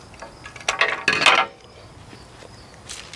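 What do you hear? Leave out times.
Cut flower stems being handled and pushed into a glass vase: leafy foliage rustling.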